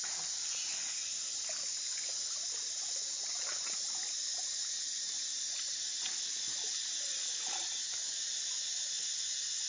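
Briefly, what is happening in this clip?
Steady trickle and hiss of a shallow stream.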